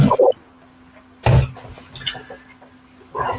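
People's voices over a video-call link, cutting out to dead silence for about a second, then a sudden sound and faint scattered noises over a low steady hum before talk resumes near the end.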